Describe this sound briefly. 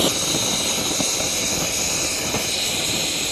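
Oxy-fuel torch flame hissing steadily as it is held on a crucible of molten copper to keep the edges from freezing while the copper is poured into an ingot mold.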